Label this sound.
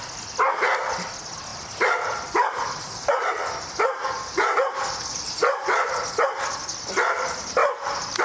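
dog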